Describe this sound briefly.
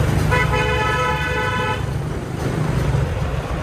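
Hoa Mai light dump truck's diesel engine running steadily as the loaded truck drives past.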